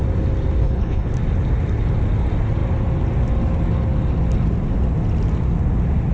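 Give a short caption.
Wind buffeting the camera microphone.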